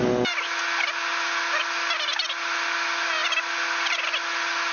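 CO2 laser engraver's stepper motors whining in short rising and falling pitch sweeps as the laser head moves and engraves small marks, over a steady hum.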